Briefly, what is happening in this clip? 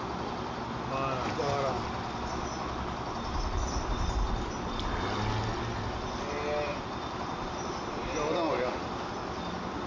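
Steady outdoor background noise, a low rumble with a hiss, with brief faint voices in the background a few times.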